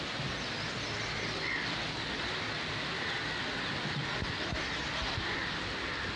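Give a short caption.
Steady outdoor background noise with faint scattered chirps.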